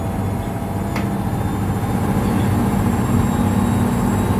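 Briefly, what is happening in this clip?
Samsung front-loading washing machine running with a steady low hum.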